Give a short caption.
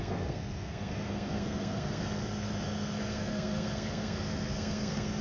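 Onboard sound of a motorbike cruising: the engine holds a steady, even hum under heavy wind rush on the microphone.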